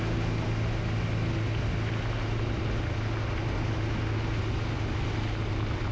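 A steady low engine drone with an even rushing noise over it.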